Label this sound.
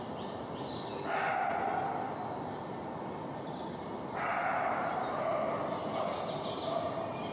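animal call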